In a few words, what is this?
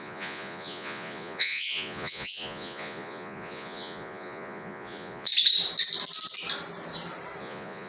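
lovebird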